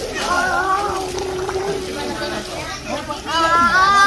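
Children's voices calling out while playing in a swimming pool, with a louder, high-pitched child's call rising near the end.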